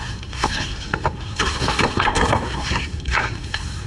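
Pages of a large hardcover picture book being turned and handled: paper rustling with several sharp taps, loudest about two seconds in.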